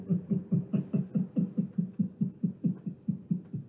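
A man laughing: a long, even run of chuckles, about five a second.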